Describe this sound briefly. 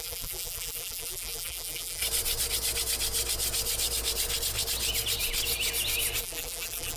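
Wooden hand-drill spindle spun fast between the palms, its tip grinding in the notched fireboard in a steady dry rasping rub.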